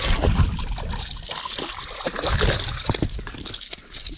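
Water trickling and sloshing, with a few soft knocks scattered through.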